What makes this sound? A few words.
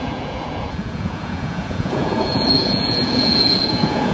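level crossing bell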